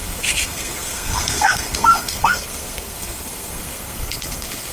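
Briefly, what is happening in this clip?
Hunting dogs yelping, faint and far off across the scrub.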